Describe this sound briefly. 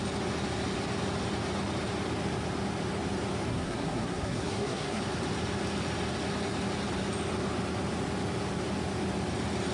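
CKD Blansko twin-column vertical lathe running under power: a steady electric-motor and drive hum with constant low tones, unchanging throughout.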